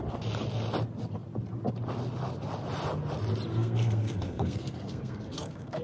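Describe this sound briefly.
RCE tent's fabric rustling and rasping as the tent is folded and packed away, with scattered small clicks.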